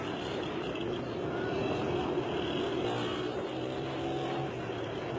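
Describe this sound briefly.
Small motorcycle engines running steadily at road speed during wheelies. The engine pitch rises and falls slightly as the throttle is held and eased.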